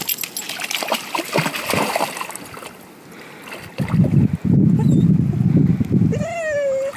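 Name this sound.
dog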